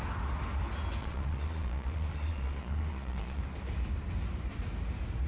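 Freight train of tank cars rolling past, a steady low rumble of wheels on rail.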